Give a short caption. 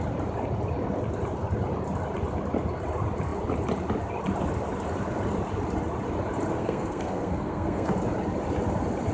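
Inside a semi-truck cab at highway speed: a steady drone of engine and road noise, with scattered light rattles and clicks from the cab.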